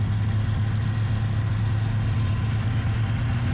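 Polaris XLT snowmobile's three-cylinder two-stroke engine running at steady low revs with an even, unchanging drone.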